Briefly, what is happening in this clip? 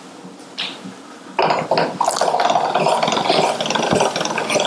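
Hand-cranked pasta machine rolling a sheet of egg pasta dough through its steel rollers.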